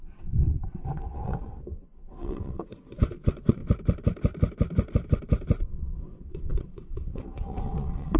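Airsoft rifle firing a rapid string of shots, about seven a second, for nearly three seconds, followed by a few scattered shots, over rustling movement.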